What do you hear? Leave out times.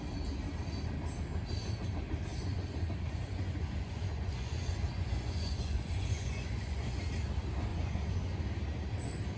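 Freight train cars (covered hoppers and refrigerated boxcars) rolling past at speed.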